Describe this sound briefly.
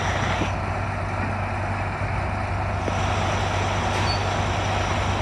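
Diesel engines of Caterpillar 583 sideboom pipelayers running steadily under load, a constant low hum with machinery noise over it, while the booms hold and lower a locomotive onto the rails.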